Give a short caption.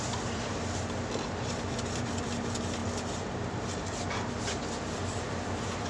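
Hand-tool work on the wooden step of a ship's rope embarkation ladder: a hacksaw rubbing and sawing at the step.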